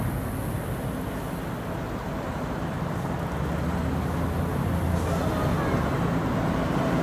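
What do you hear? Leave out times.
A heavy diesel truck engine idling steadily, an even rumble with a constant hum.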